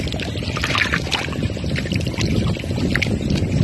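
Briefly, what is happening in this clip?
Hands pushing rice seedlings into soft, wet paddy mud and stirring shallow water, with a few sharper splashes, over a steady low rumble.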